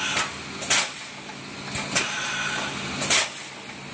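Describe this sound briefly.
Cable tray mesh welding machine running.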